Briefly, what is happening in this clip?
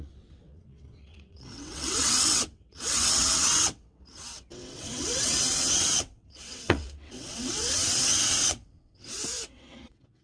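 Parkside cordless drill-driver driving screws into a wooden batten, in repeated bursts of motor whine that rise in pitch as the trigger is squeezed.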